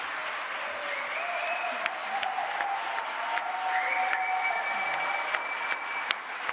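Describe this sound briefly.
Audience applauding, with cheering voices over the clapping.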